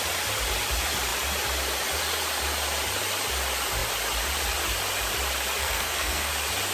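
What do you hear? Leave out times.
Corded hammer drill with a masonry bit running steadily, boring into brick through a pilot hole in a wooden furring strip; the drilling starts abruptly at the outset.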